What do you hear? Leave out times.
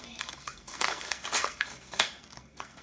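Crinkly foil wrapper being torn and crumpled open by hand: a run of irregular crackles and rustles.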